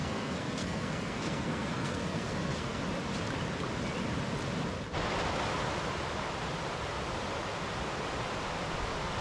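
Steady rush of floodwater running over ground. About halfway in it changes suddenly to a louder, brighter hiss of a flooded creek in full flow. A brief low rumble comes near the end.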